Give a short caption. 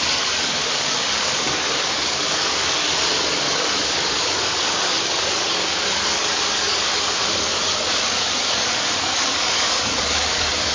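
Steady hissing rush of grout-cleaning equipment at work on bathroom tile: water spray and vacuum suction.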